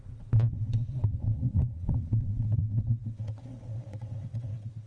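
Handling knocks and clicks as a camera is moved and set in place, a quick cluster in the first three seconds, over a steady low hum.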